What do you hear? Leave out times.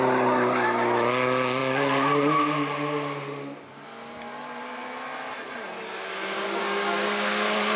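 A small hatchback hill-climb race car's engine is pulled hard uphill: its pitch climbs through each gear and falls back at every upshift.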